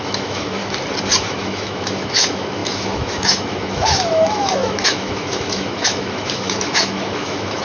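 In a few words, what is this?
scissors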